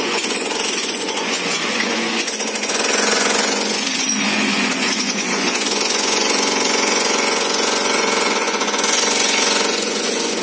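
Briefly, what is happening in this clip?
Electric jackhammer hammering into a concrete pavement slab, breaking it up, running almost without a break.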